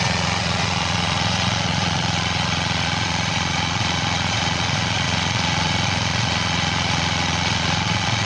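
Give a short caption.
Small engine of an AGT Industrial H15 mini excavator running steadily.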